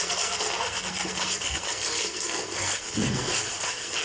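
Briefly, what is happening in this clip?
Shaving brush face-lathering Derby shaving-stick soap on stubbled skin: a faint, rapid, continuous rubbing and scratching of bristles.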